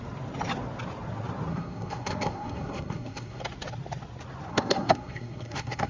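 Thin tulipwood liner panels being handled and pushed into a wooden iroko box: light wooden rubbing and scraping, with a quick run of three sharp wooden clicks about four and a half seconds in.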